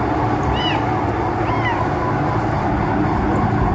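Cat eating wet food from a stainless steel bowl, with two short high chirping calls about a second apart over a steady background hum.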